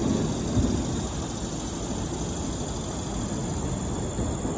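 Steady outdoor background noise, strongest low down, with one soft knock about a second in.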